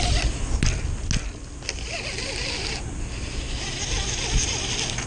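Baitcasting rod and reel being handled: two sharp clicks about half a second apart, about half a second in, then a faint steady rustle.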